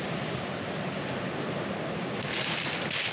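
Steady rushing of wind through a tall red pine forest. About two seconds in, loud crunching and rustling sets in, footsteps on the dry pine-needle floor.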